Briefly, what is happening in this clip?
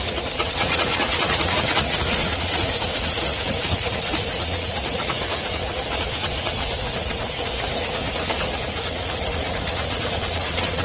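Ribs and sausages sizzling over charcoal on a steel park grill.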